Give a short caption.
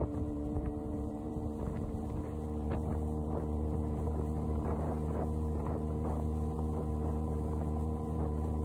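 Boat motor running steadily at speed on the water.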